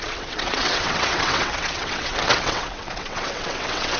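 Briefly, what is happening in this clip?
Foil emergency blanket crinkling and rustling in irregular bursts as the person wrapped in it moves.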